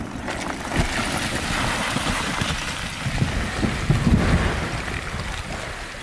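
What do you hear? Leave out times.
Loose rocks knocked loose by a boot, clattering with scattered knocks.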